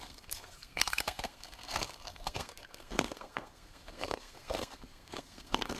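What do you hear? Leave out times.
Close-miked eating: a person biting and chewing a pineapple-shaped dessert, with dense wet mouth clicks and smacks throughout.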